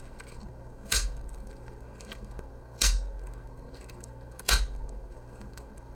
Sound effects > Objects / House appliances
RUBRImpt-Blue Snowball Microphone, CU Balloon Snap Nicholas Judy TDC
A rubber balloon snap.